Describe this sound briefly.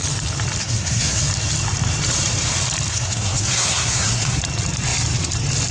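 Dry leaves rustling and crunching in irregular surges as monkeys walk over leaf litter, over a steady low hum.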